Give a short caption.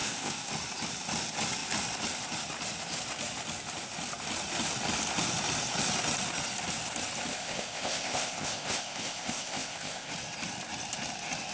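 Homemade motor-driven sieve shaking back and forth, driven by an electric motor through a crank wheel, as it sifts substrate: its wooden frame and mesh screen clatter in a fast, steady rattle.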